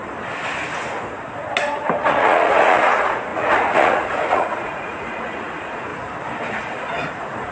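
Sharp clinks and knocks of a drinking glass and tableware against a table, a few of them spread out, over steady background noise.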